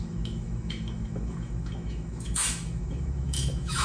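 Two people drinking from small glass soda bottles: quiet sips and swallows, with a short hissy burst about two and a half seconds in and more near the end.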